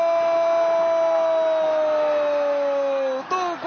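A football narrator's long drawn-out goal shout, 'goooool', held on one high note, sagging slightly in pitch and breaking off about three and a half seconds in.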